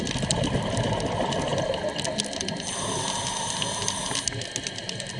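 A scuba diver breathing through a regulator, heard underwater: a rush of exhaled bubbles burbling for the first half, then a hissing inhale with a faint whistle. A scatter of small clicks and crackles runs throughout.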